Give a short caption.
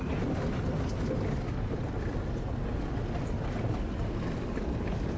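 Cabin noise inside a 4x4 driving on a gravel road: a steady low rumble of engine and tyres on gravel, with a few sharp clicks and rattles.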